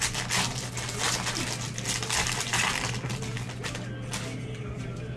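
Trading-card pack wrapper crinkling as it is torn open and handled, a dense run of sharp crackles for about three seconds, loudest near the end of that run, then quieter rustling.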